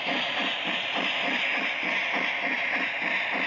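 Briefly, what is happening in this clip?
Lionel Disney Berkshire O gauge locomotive's RailSounds steam sound running.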